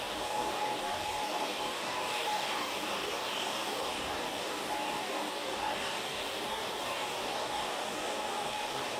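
Hand-held hair dryer blowing steadily while hair is blow-dried: an even rush of air with a thin steady whine under it.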